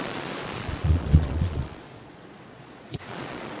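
Surf breaking on the shore under a steady wash of sea noise, with a gust of wind buffeting the microphone about a second in. There is a single sharp click near the end.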